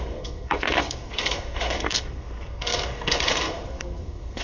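Dominoes clacking on a wooden table as tiles are played and a trick is gathered. A quick cluster of sharp clacks about a second in is the loudest, followed by scattered lighter clicks and tiles sliding.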